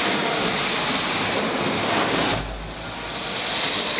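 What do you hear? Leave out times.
Coal-mine steam winding engine running, a loud, steady mechanical noise that fills the engine hall.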